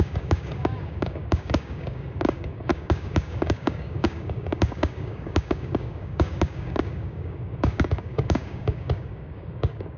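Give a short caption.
Fireworks display.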